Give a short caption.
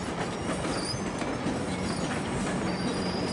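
GO Transit bilevel passenger coaches rolling past at low speed over the station tracks.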